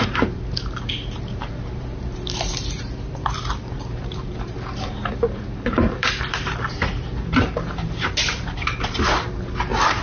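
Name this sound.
chewing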